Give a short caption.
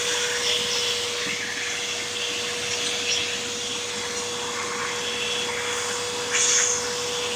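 Vacuum cleaner running steadily on its hose attachment, a constant motor whine over a rush of airflow, with a few brief crackles as debris is sucked up.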